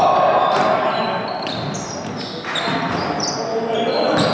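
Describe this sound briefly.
A basketball bouncing on a hardwood gym floor in live play, mixed with players' voices, all echoing in a large hall. The impacts are short, sharp and irregular.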